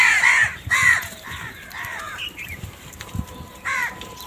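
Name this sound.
crow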